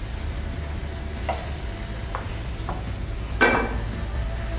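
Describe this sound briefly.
Food sizzling in a frying pan on a gas range, with metal utensils clinking against the pans.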